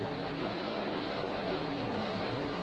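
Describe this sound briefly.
Car driving at steady speed: a loud, even rush of road and wind noise with no distinct events.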